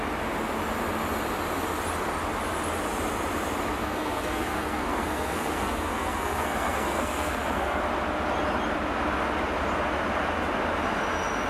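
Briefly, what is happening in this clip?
A Great Western Railway Class 43 HST (InterCity 125) rolls past with its diesel power cars running.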